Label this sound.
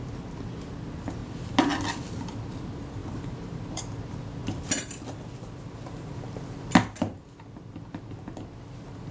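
camera handling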